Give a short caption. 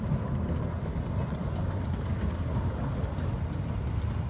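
Small narrow-gauge steam locomotive and its train running on the track.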